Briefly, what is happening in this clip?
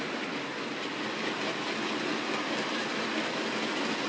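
OO gauge model train, a rake of hopper wagons behind a Hornby Class 56, rolling along the model track with a steady running clatter of wheels on rail.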